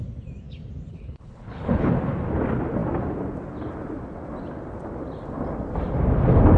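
Thunder: a deep rumble starts suddenly about one and a half seconds in, eases off, then swells again to its loudest near the end.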